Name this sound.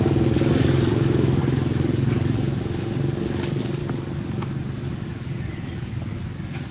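vehicle engine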